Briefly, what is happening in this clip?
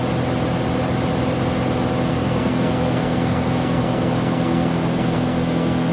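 Small high-wing private plane's piston engine and propeller in level flight, heard inside the cabin: a loud, steady drone that holds one pitch throughout.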